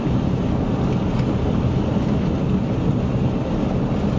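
Steady low rumble of wind on the microphone, with a vehicle's engine running under it.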